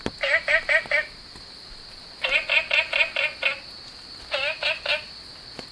綠屋民宿, 桃米里 Taiwan - Frogs sound
Frogs sound, Small ecological pool, Rainy Day
Puli Township, Nantou County, Taiwan, 27 August, 06:39